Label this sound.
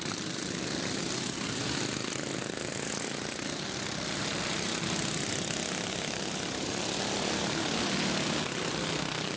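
lawn mower engine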